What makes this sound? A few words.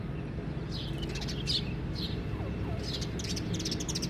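sparrow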